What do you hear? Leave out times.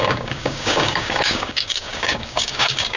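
Steel socket and extension clicking and clinking on the wheel nuts as they are turned and tightened.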